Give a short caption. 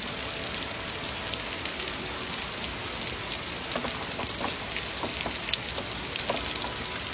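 Heavy rain falling steadily on the street, grass and parked cars, with sharp drop hits close by. Faint church bell chime notes sound at times beneath the rain.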